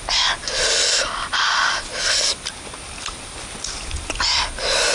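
A woman's sharp breaths sucked in and blown out through the mouth, six short hissing gasps in two bunches, the breathing of someone eating hot chili. Between them come a few sharp mouth clicks, the loudest just before three and a half seconds in.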